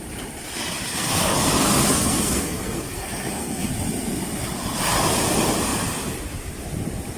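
Small sea waves breaking and washing up a sandy shore, the surf swelling twice, about a second in and again about four and a half seconds in, with wind buffeting the microphone.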